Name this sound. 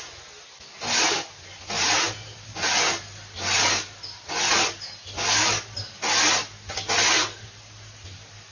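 corn grater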